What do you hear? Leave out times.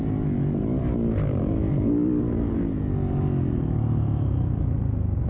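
Motocross bike engine heard on board, revving up and falling back again and again as the rider accelerates and shifts around the track.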